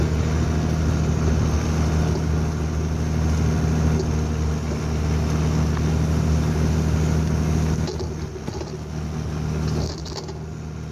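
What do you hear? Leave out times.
Oliver 1855's six-cylinder turbo diesel engine running steadily under load while pulling a four-bottom moldboard plow through sod.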